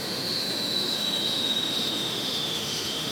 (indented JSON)
{
  "title": "Parque da Cantareira - Núcleo do Engordador - Trilha da Mountain Bike - vi",
  "date": "2016-12-20 08:29:00",
  "description": "register of activity",
  "latitude": "-23.41",
  "longitude": "-46.59",
  "altitude": "851",
  "timezone": "GMT+1"
}